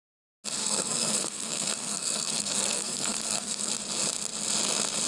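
Steady crackling hiss with a faint low hum underneath, starting abruptly under half a second in.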